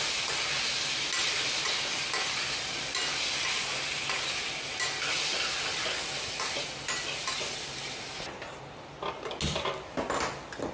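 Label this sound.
frying food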